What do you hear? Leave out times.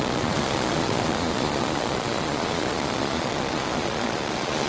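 A steady rushing noise with no speech.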